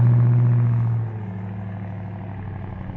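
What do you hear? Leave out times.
Twin-turbo 427 LS V8 of a 1961 Buick Skylark accelerating on the street.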